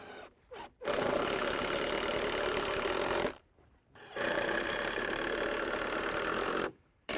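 Cordless impact driver driving 3-inch structural screws into wooden blocking between deck joists. There are two runs of about two and a half seconds each, separated by a short silence, and a third begins near the end.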